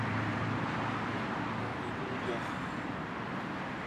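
Steady background noise of road traffic, a continuous even rumble with a low hum in the first second or so.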